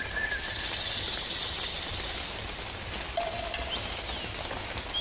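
Natural ambience of insects trilling steadily on high notes, with a hissing buzz that swells about half a second in and fades, and a few short animal calls near the middle and end.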